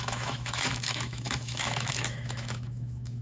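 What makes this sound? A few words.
foil wrapper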